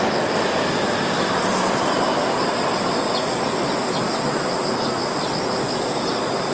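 Distant jet engine noise from an FDA Embraer regional jet: a steady, even rushing rumble that slowly fades.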